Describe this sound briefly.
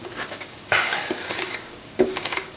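Marker pen scratching on a polyethylene sheet as it is drawn around the flange of a flush-mount rod holder, in a series of short separate strokes, with a few light clicks and taps.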